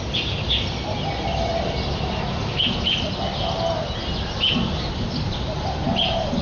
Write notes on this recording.
small village morning, birds chirping, Traffic sound, chicken crowing, Zoom H2n MS+XY